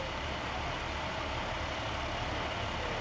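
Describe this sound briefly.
Diesel engine of an International fire rescue truck running at a low, steady idle as the truck creeps slowly forward.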